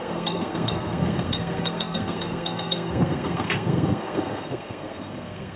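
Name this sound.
chipping tool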